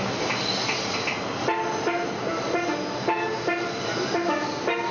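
A subway train pulling into the station, its wheels and motors making a steady rushing rumble, with steel pans played over it. From about one and a half seconds in, a quick run of ringing struck pan notes stands out above the train.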